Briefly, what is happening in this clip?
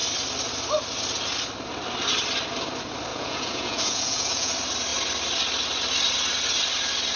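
Homemade engine-driven circular saw bench ripping a teak log lengthwise: a steady hissing cut over the drone of the engine.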